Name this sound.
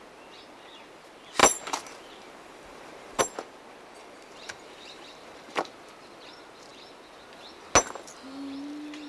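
hammer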